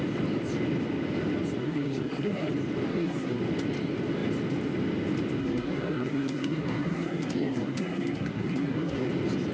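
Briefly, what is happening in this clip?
Steady cabin noise inside a Boeing 737-800 in flight, heard from a window seat over the wing: a loud, even rumble of airflow and the CFM56 engines, unchanging throughout.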